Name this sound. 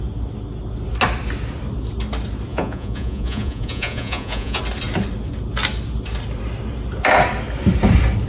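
lathe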